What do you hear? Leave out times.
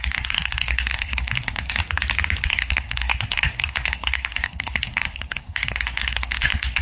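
Fast typing on an OwLab Jelly Evolv mechanical keyboard with an FR4 plate, full foam, broken-in lubed Gateron Ink Black V2 linear switches and GMK keycaps.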